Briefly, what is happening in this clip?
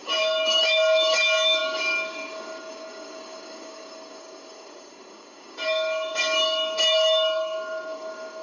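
Church bell rung by hand in two groups of about four quick strokes.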